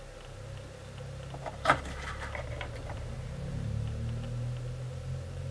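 Handling noise from fly-tying tools at the vise: one sharp click about one and a half seconds in, then a quick run of small clicks, over a low steady hum.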